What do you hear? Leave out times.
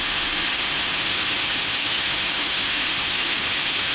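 Chicken pieces in curry paste and oil sizzling steadily in a wok, left to fry without stirring, growing a little louder.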